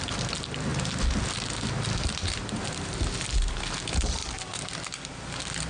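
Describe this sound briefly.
Plastic bag crinkling and crackling as a packet of fermented pork skin is handled and unwrapped, with a few dull knocks from handling.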